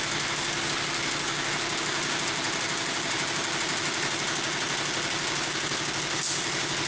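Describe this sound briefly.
Multi-head embroidery machine running, fitted with a stepper drive for needle jumping in place of the jump solenoid: a steady, fast mechanical chatter.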